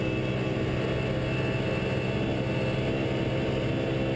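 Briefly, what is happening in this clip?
BMW Z4 GT3's 4.4-litre V8 racing engine running hard at high revs, heard from inside the cockpit.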